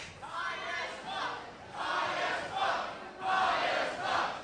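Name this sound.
crowd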